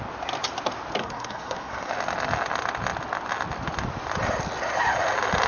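Water rushing and splashing along the hull of a moving kayak, with irregular knocks and clicks. The rush grows louder over the last few seconds.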